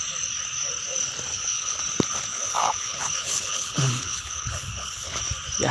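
Frogs calling in a chorus at night, with a steady high trill running above them. A few short knocks and, near the end, low rumbling of the camera being handled.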